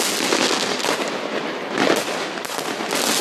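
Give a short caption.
Many fireworks going off at once: a continuous barrage of bangs and crackling, with sharper, louder reports scattered throughout.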